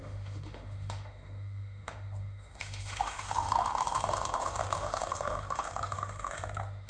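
Hot water poured from a vacuum jug into a glass mug: a steady splashing pour lasting about four seconds. A few light clicks come before it and a dull knock near the end as the jug is set back on the table.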